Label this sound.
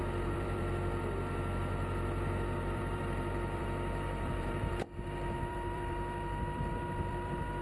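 car engine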